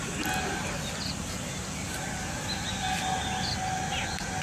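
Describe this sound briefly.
Short clicks and light knocks of PVC pipe and plastic fittings being handled and fitted together, over a steady low hum.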